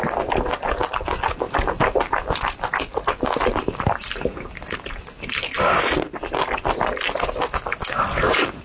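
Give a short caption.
Close-miked chewing and biting of glazed cola chicken wings.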